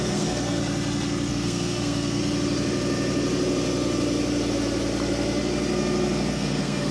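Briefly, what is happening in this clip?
Lamborghini Gallardo LP570-4 Superleggera's V10 engine idling steadily through its twin exhausts.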